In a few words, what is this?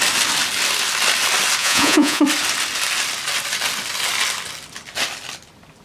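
dog toy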